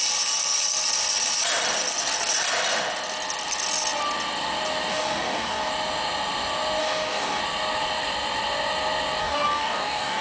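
Large electric riveting machine running, a steady mechanical hum with a few steady tones. Two sharp knocks come about one and a half and two and a half seconds in, after which the running noise settles a little quieter.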